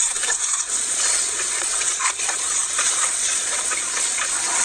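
A steady hiss with many faint clicks and crackles: people chewing spicy chicken fries and handling the fry box.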